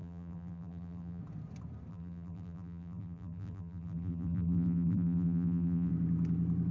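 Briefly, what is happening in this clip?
Inside a moving car.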